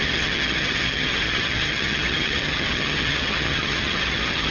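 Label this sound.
waterfall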